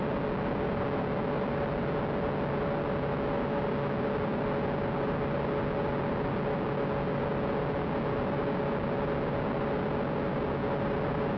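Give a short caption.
Small jet aircraft's engine heard from on board, a steady unchanging drone with a hum of two held tones over rushing airflow noise, as in level cruise.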